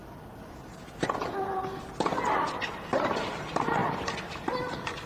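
Tennis ball struck by rackets in a doubles rally on a hard court: five sharp hits about a second apart, starting about a second in, with short pitched sounds after the hits.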